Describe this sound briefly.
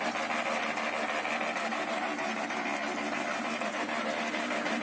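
Paddy grain dryer running: a steady mechanical drone with a fast, even pulsing and a faint high whine.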